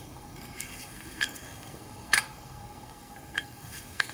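Light, irregular clicks and taps of small objects being handled, about six in all, the loudest a little past the middle.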